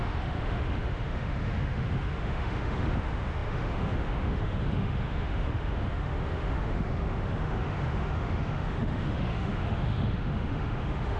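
Steady road traffic noise, a continuous din of vehicles that runs on evenly without breaks.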